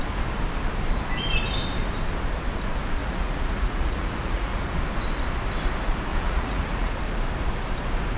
Soundscapes > Nature
Hermit Thrush as heard from inside tent at Silver Salmon Creek, Lake Clark National Park, Alaska
Bird, Alaska, Thrush